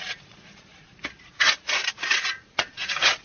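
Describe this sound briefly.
Shovel blade scraping and scooping dirt and dry leaves in a string of irregular strokes.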